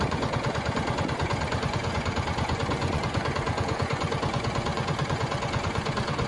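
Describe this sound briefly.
Motor of an outrigger boat under way, running steadily with a rapid, even pulsing beat.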